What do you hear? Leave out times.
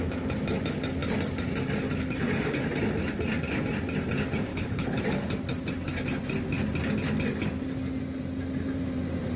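Diesel engines of a Hyundai crawler excavator and a loaded dump truck running steadily, with frequent knocks and clatter over the engine sound.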